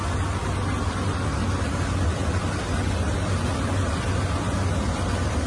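Steady aircraft cockpit noise in cruising flight: an even rush of air over a constant low hum.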